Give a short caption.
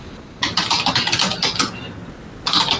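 Typing on a computer keyboard.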